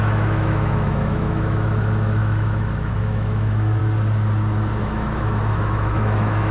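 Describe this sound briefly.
Toro zero-turn mower running steadily under load, its engine droning with the rush of the mower blades mulching dry leaves.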